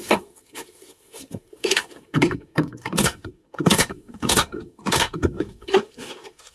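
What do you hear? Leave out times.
Wooden drawer panels and a hardboard drawer bottom being handled and fitted together: scattered sharp knocks and clacks, with a couple of longer stretches of scraping as a panel slides into place.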